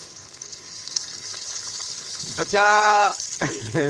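Fish deep-frying in hot oil in a karahi, a steady high sizzle of bubbling oil.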